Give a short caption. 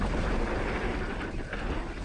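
Mountain bike riding down a dirt trail: wind buffeting the microphone over the rolling rumble of the tyres, with scattered light rattles and knocks from the bike over bumps.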